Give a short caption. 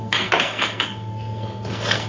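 Irregular clicks and light taps of items being handled on a kitchen counter, over a steady low hum.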